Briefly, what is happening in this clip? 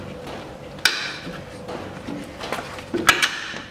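Sharp metallic clinks of a steel bolt being fed through the front strut's lower bracket and the steering knuckle, each with a short ring.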